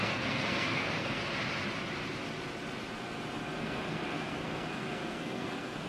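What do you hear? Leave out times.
A hydrofoil's marinized gas turbine running under power over a broad rush of water and wind.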